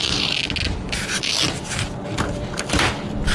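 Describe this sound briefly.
Cordless drill driving screws into sheet-metal roofing clips and trim.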